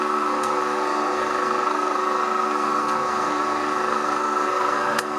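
Hydraulic press pump running with a steady hum and whine while the ram presses down on a plastic figurine. A few sharp cracks come through as the figure gives way: about half a second in, around the middle, and near the end.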